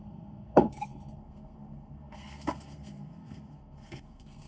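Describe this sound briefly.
Enamelled cast-iron Staub cocotte and its lid clinking and knocking as they are handled and unpacked: a handful of separate knocks.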